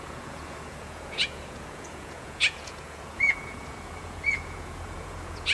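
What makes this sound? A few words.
bird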